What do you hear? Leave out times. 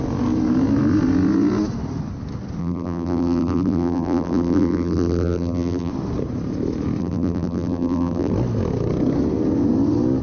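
KTM EXC 300 TPI two-stroke enduro engine revving hard and shifting, its pitch repeatedly climbing and dropping back as it is ridden flat out off the race start.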